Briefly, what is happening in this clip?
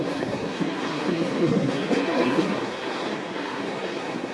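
Freight train cars rolling on the rails.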